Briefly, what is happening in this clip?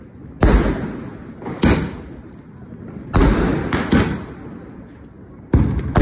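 A Moorthy Antiquity 100-shot aerial firework cake firing.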